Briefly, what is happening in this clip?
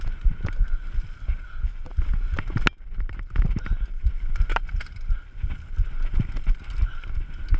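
Mountain bike descending rough forest singletrack at speed: a constant rumble of tyres on dirt with irregular knocks and rattles from the bike over roots and bumps.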